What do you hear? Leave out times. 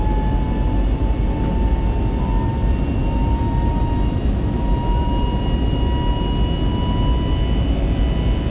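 Airbus A320neo jet engines heard from inside the cabin during takeoff and climb-out: a steady, loud roar with a whining tone that sags slightly.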